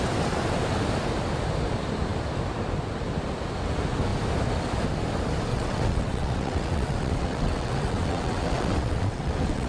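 Wind rushing over the microphone of a camcorder riding on an RC airplane in flight: a steady, loud rush with no clear motor tone standing out.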